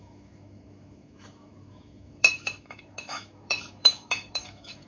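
A metal spoon clinking repeatedly against stainless-steel cookware: about ten sharp, ringing clinks in quick succession, starting about two and a half seconds in.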